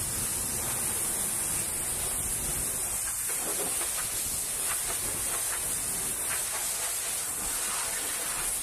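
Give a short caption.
High-pressure washer spraying water against the cab of a Volvo FH 500 truck, a steady loud hiss.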